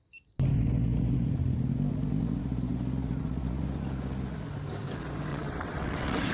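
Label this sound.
vehicle engine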